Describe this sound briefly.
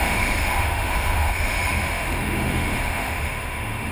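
Twin-cylinder adventure motorcycle engine pulling steadily up a gravel road, heard from on the bike with wind and tyre noise.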